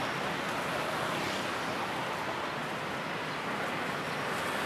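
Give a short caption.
Steady street noise from passing traffic, a dull hiss with no distinct engine.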